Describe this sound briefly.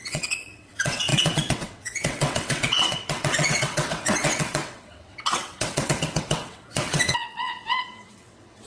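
A drinks vending machine being worked by a capuchin monkey: clinks, clicks and clatter from coins, buttons and the machine.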